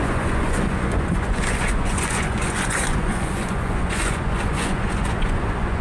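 A person climbing into a car's back seat and settling in: clothing and seat fabric rustling and shuffling, with a run of short scuffs in the middle, the loudest about two and a half seconds in, over a steady low hum.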